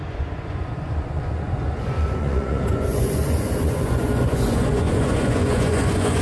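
A train running through the station, growing steadily louder as it approaches, with a hiss and a thin steady whine coming in about halfway.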